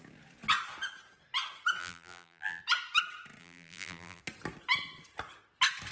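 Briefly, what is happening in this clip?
Staffordshire Bull Terrier excitedly 'talking' to her ball.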